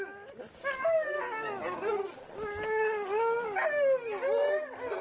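Excited husky-type sled dog whining and howling in a string of long cries that waver up and down in pitch.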